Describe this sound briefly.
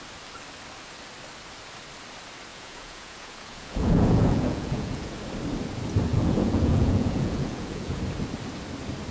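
Thunder over steady rain.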